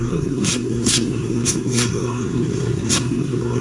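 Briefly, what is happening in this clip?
2020 Topps Series 1 baseball cards being flipped through by hand.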